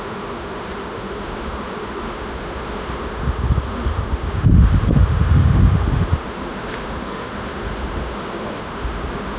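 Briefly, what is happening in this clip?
Honey bees buzzing steadily over an open hive whose frames are being lifted out, with occasional low bumps.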